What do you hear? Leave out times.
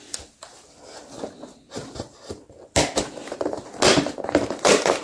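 Scissors slitting the packing tape on a cardboard box and the cardboard being torn and pulled open: scattered snips, scrapes and knocks.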